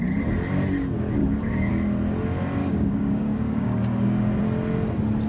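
2016 Dodge Charger R/T's 5.7-litre HEMI V8 under hard acceleration from a standstill, heard from inside the cabin. The engine note climbs in pitch in several steps, dropping back at each upshift, then runs steadier near the end.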